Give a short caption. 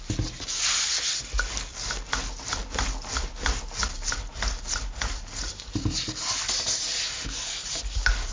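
Wooden rolling pin rolling dough out on a wooden tabletop: a steady run of rubbing with quick light clicks as it goes back and forth.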